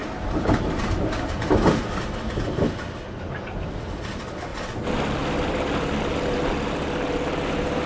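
Storm wind gusting against the boat, with a few louder surges. About halfway through, the sound gives way to a small outboard motor pushing an inflatable dinghy along, running steadily with a held hum, which drops away near the end.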